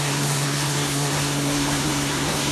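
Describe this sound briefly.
Rollover car-wash gantry's high-pressure water jets spraying with a steady hiss, over a steady low hum from its pump motors.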